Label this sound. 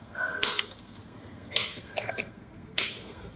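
footsteps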